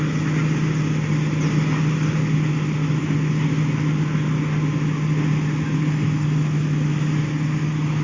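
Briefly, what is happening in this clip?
Diesel engine of a Caterpillar 12F motor grader running steadily under way, with a steady high whine over the low engine note.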